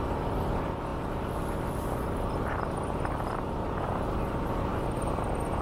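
Steady wind and rolling noise of a bicycle ride along a rural bike trail, with faint, high insect chirping a couple of times.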